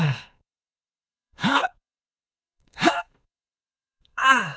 Sound effects > Human sounds and actions
Soft Male Vocal, Short Pained/Exhertion Groans - Vocal Efforts
recording of my own voice via a Neat King Bee v1 going into an Audient Evo 4 about 10 different variations of short grunts, sighs, etc, i tried to include a 'finisher' type KO sound at the end! credit and letting me know about project uses is awesome, but not necessary!
human, voice, efforts, vocal, male